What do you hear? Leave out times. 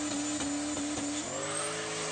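Turbocharged pickup truck launching down a drag strip at full throttle: a loud engine note climbing steadily.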